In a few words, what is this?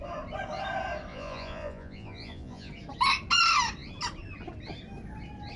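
chicken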